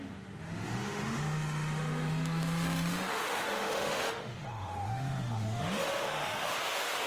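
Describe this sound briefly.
Monster truck engine revving hard, its pitch climbing and falling over and over, with short drops each time the throttle is let off.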